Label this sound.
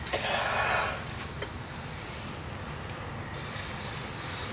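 blowing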